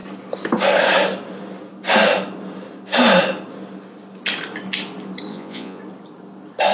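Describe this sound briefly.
Mouth sounds of a man eating extremely spicy Korean fire noodles.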